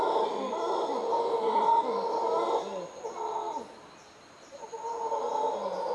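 Mantled howler monkey howling: deep, rough roars for about three and a half seconds, a short lull near the middle, then the roaring starts again and runs on.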